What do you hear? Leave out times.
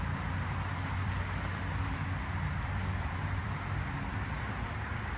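Steady outdoor city background noise: a continuous low rumble with a softer hiss above it and no distinct events.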